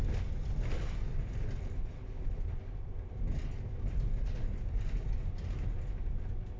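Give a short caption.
Inside a MAN DL 09 double-decker city bus driving along: a steady low rumble of engine and road, with a few faint clatters from the bodywork.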